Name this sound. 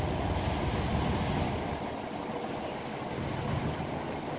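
vehicle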